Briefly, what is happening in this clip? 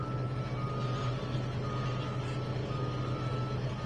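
Heavy construction machinery running with a steady low engine drone.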